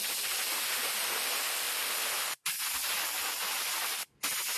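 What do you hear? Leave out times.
Compressed-air blow gun hissing as it blows air through a motorcycle fuel injector, clearing out carb cleaner and loosened deposits.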